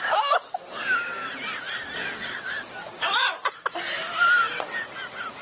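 Large green macaw giving two loud, harsh squawks about three seconds apart, with a woman laughing between them.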